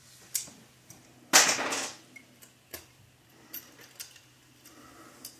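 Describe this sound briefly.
Light scattered clicks and taps of small metal parts and tools being handled during assembly of an RC buggy chassis.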